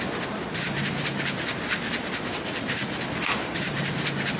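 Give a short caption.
Glitter shaken out of a small plastic dispenser bottle onto slime.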